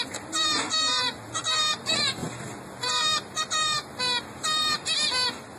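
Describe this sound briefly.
Three-week-old zebra finch fledgling begging for food, giving a rapid string of short, repeated calls, about fifteen in all, some in quick pairs.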